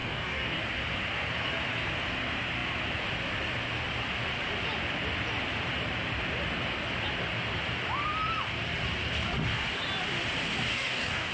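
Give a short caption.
Steady rush of churning water pouring down the concrete channel of a whitewater bathtub ride.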